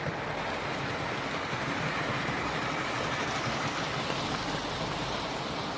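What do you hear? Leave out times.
Model freight train running on the layout's track, its wheels clicking over rail joints and points and getting louder as the wagons pass close.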